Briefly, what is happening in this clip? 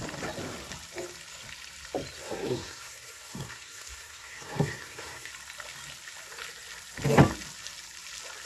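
Timber deck joist being set into metal joist hangers: several irregular knocks and scrapes of wood on wood and metal.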